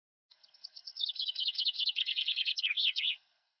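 Weaver bird chattering: a rapid run of high, chirps that starts about half a second in, grows louder, and stops shortly before the end.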